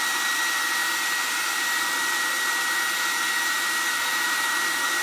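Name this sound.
hair dryer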